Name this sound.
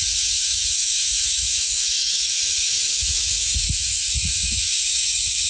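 hiss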